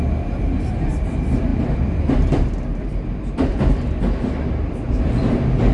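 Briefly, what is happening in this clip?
Metro train running through a tunnel, heard from inside the carriage: a steady low rumble of wheels on rail.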